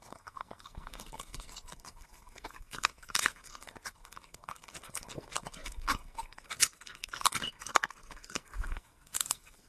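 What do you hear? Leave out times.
Dog crunching and chewing frozen pumpkin treats and raw food, with a run of sharp crunches between stretches of chewing.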